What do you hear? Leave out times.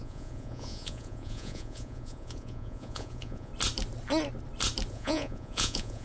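Small screwdriver with a T6 star bit working the set screw of a metal motor-shaft coupler.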